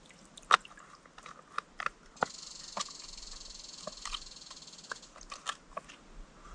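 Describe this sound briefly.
Sharp plastic clicks and taps from a water bottle being filled in the lake and its cap worked.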